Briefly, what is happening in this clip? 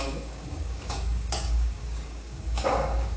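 Metal spoon clinking and scraping against the side of a metal cooking pot as the food is stirred: a string of sharp clinks at uneven intervals.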